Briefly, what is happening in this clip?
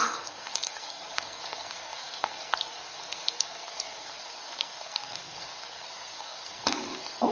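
Garlic cloves frying in hot sesame oil in a steel kadai: a steady sizzle with popping crackles that slowly dies down.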